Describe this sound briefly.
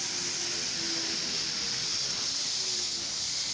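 LiAZ-5280 trolleybus pulling in at a stop amid street traffic.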